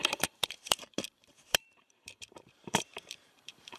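Bicycle rolling down a wet paved road, giving off scattered, irregular sharp clicks and light rattles.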